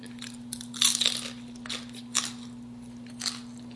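Close-miked chewing and crunching of chili cheese nachos, the tortilla chips crackling in the mouth: a cluster of crunches about half a second in, then single crunches every second or so. A faint steady hum runs underneath.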